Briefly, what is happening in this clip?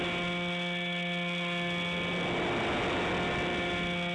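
The motor and propeller of an RC model plane run at a steady pitch, heard loud from a camera on the wing, with wind rushing over the camera.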